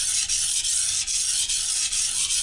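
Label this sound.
whetstone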